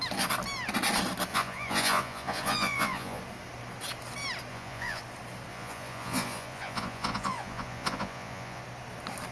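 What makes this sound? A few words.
kitten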